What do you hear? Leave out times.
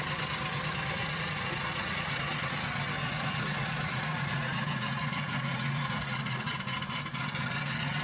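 Miniature steam crawler tractor's engine running.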